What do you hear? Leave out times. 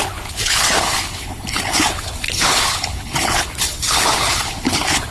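Muddy water being bailed out of a shallow pool with a plastic bucket.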